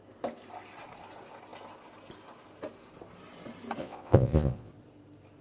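Water running into a glass jug for about three seconds, then a heavy bump about four and a half seconds in.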